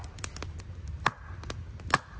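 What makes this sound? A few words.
fire, stream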